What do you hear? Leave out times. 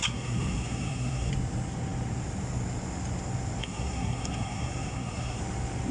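Steady low mechanical hum from running machinery.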